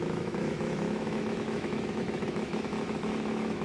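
A motor engine running steadily at an even pitch, typical of a small motorcycle-type engine idling.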